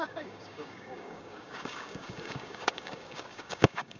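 Footsteps on grass during a run-up, ending just before the end in one sharp, loud thud of a boot kicking a rugby league football.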